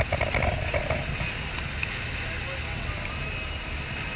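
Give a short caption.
Sportfishing boat's engine running steadily.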